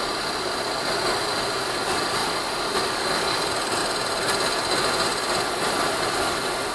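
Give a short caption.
Steady whir of a cooling fan: an even hiss with a faint high-pitched whine, unchanging throughout.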